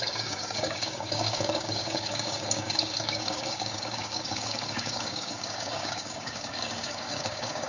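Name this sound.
pouring water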